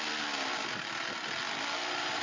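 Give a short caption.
A small model-aircraft engine running with a steady buzz.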